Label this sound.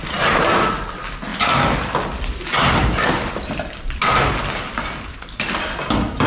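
construction work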